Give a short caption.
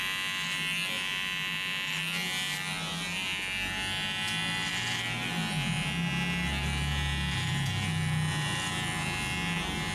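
Cordless electric beard trimmer buzzing steadily as it cuts along a man's cheek and beard.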